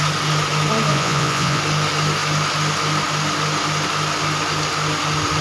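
8500B industrial lockstitch sewing machine running on a test after its hook timing was reset, the underbed bevel gears turning: a steady hum that pulses fast and evenly, with a steady high whine above it. The run checks whether the noise caused by slipped hook timing has gone.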